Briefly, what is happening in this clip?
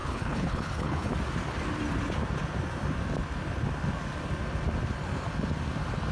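Road and traffic noise heard from a moving vehicle: a steady low rumble of engine and tyres on the road, with passing cars and motorbikes.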